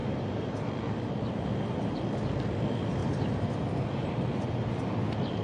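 Sticks of firewood being handled, giving a few faint light clicks over a steady low outdoor rumble.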